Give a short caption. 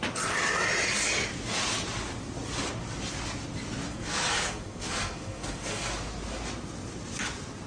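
Hand sanding of primer surfacer on a car body panel, sandpaper scraping back and forth.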